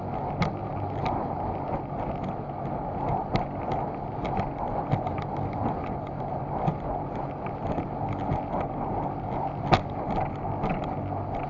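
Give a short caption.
A small skiff's tiller-steered outboard motor running at speed with a steady engine note, while the hull slaps over choppy water with many short sharp knocks.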